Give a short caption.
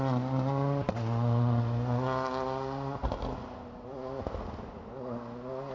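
Rally car engine revving hard on a gravel stage, pitch rising and falling through gear changes and lifts, with tyre and gravel noise.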